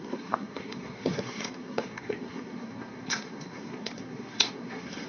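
Close-miked chewing of a mouthful of burger, with mouth smacks and sharp wet clicks now and then; fingers are licked with a smack about three and a half seconds in.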